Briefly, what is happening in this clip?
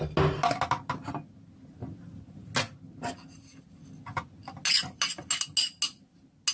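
Metal spoons tossing a beef salad in a clear bowl, clinking and scraping against the bowl in several irregular bursts.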